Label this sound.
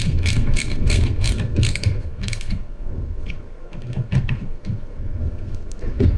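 screwdriver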